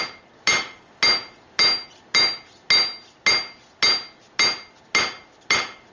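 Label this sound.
hammer on anvil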